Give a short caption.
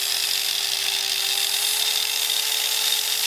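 Drill Master 4-1/2 in. angle grinder running steadily against the go-kart's metal frame, grinding a spot clean to bare metal ready for welding. It makes a steady motor whine that wavers slightly in pitch, with a harsh grinding hiss over it.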